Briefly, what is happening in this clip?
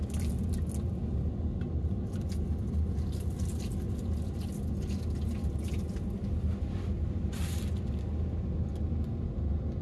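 Water poured from a plastic bottle onto potting soil in a plastic seedling tub, pattering and soaking in with faint crackles. A steady low hum runs underneath.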